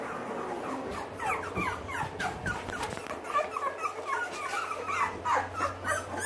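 Young Boxer puppies whimpering and squealing: many short, high cries that slide down in pitch, several a second and overlapping, getting louder toward the end.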